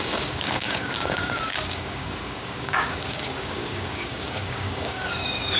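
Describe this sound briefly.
Scissors snipping open a thin plastic parts bag, with short clicks of the blades and crinkling of the plastic as it is handled.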